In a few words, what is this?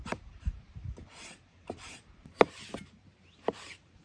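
scraping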